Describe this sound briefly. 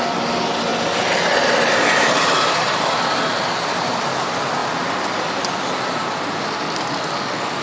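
Model electric train running along the track, heard from on board.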